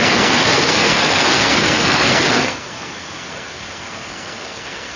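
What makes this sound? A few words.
lock water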